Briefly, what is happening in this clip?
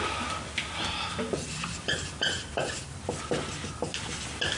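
Dry-erase marker on a whiteboard.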